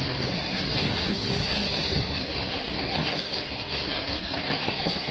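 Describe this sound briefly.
Pakistan Railways diesel locomotive ZCU-30 and its passenger coaches passing at speed.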